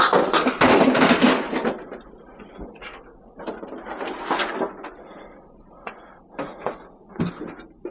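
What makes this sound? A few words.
handling noise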